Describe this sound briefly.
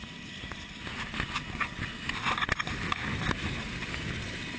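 Helicopter running on the ground with its rotor turning.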